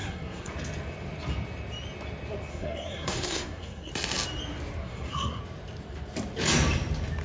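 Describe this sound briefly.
Stick-welding arc on galvanized steel square tubing, struck in several short crackling bursts as tack welds are made at the frame joints.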